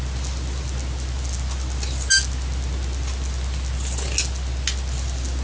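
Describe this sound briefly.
Sparse, quiet crafting sounds over near silence.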